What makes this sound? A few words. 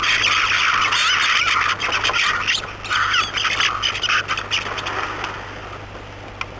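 brambling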